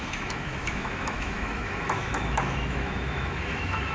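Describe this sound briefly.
Hand screwdriver driving the screws that fix a door-lock cylinder and its plate, giving scattered small metal clicks and ticks.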